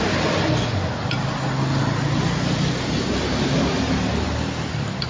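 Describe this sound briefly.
Low, steady hum of a vehicle engine, under the sounds of noodle soup being eaten.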